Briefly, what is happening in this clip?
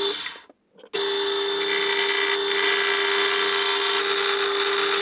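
Wood lathe running with a steady motor whine while a wooden handle blank is turned on it, the cutting loud and rough.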